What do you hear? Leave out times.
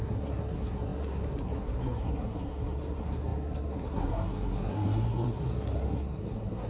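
Diesel engine of a long-nose semi truck pulling a loaded flatbed, running down the road with road rumble, heard from inside the cab.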